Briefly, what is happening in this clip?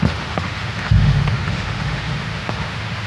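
Rain falling, with scattered drops ticking irregularly on a nearby surface.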